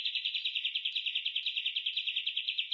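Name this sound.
songbird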